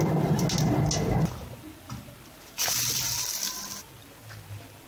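A low steady hum stops abruptly about one and a half seconds in. About three seconds in, a sudden sizzle rises from a hot buttered pan and fades over about a second.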